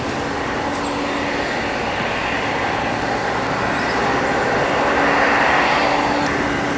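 Steady engine drone with a low hum, swelling a little about four and a half seconds in.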